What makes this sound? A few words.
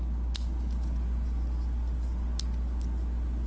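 plastic toy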